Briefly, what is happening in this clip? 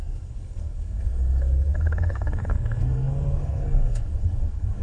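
Citroën Xantia on the move, heard from inside the cabin: a steady low engine and road rumble.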